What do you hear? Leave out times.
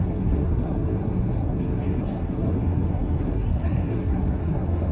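Car driving at speed, heard inside the cabin: a steady low hum of engine and tyres on asphalt.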